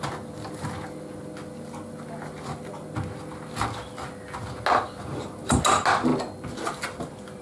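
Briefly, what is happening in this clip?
Scattered small knocks, clicks and clatters of a chainsaw's plastic housing being handled and turned on a workbench while starter cord is pushed into the spark plug hole to lock the piston.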